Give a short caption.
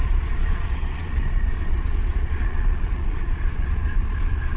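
Engines of a harbour tug and a large container ship running as they pass close by: a steady low rumble with a droning whine on top.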